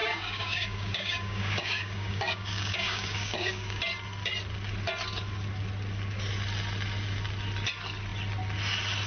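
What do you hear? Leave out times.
Metal ladle and spatula scraping and clinking in an aluminium wok as stir-fried water spinach is scooped out into a bowl, over the sizzle of the hot cooking liquid. The scraping comes in clusters of short strokes.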